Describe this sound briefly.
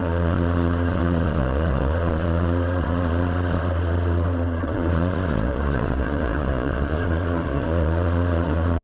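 Dirt-track race car engine running hard at racing speed, heard from inside the cockpit as a loud, steady drone that wavers a little through the corners.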